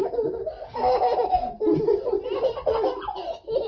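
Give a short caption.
Toddler laughing in repeated high-pitched bursts, one after another.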